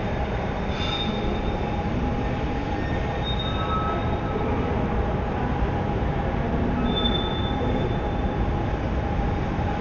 Hauptbahnhof Berlin - station walking, strolling around
Berlin Hauptbahnhof, main station, Tuesday later evening, strolling around through all layers, listening to trains of all sort, engines, people, squeaky escalators and atmospheres.
(SD702, Audio Technica BP4025)